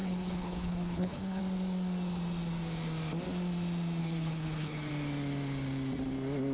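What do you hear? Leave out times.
Kawasaki Ninja ZX-25R's 249 cc inline-four running through a Yoshimura R11 exhaust while riding.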